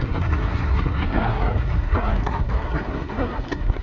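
Mountain bike riding fast down a rough, chunky trail: wind buffets the microphone in a steady low rumble, with many quick rattles and clicks from the bike and tyres over the rough ground.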